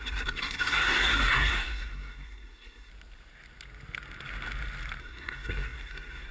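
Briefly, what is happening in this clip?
Snowboard sliding through powder snow.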